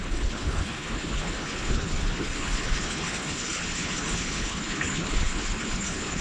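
Steady, even outdoor hiss of open-air wind. Low wind buffeting hits the microphone for the last second or so.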